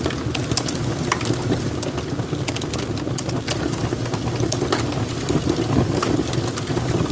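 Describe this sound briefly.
Typing on a laptop keyboard: quick, irregular keystroke clicks in runs, with a few louder taps, over a steady low background hum.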